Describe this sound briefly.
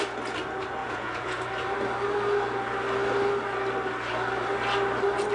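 Hand-held immersion blender running steadily in a pot of cooked tomato sauce, its motor whine holding one pitch over the wet churning of the sauce, with a few brief sharp clicks.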